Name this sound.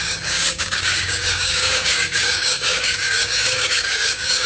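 sandpaper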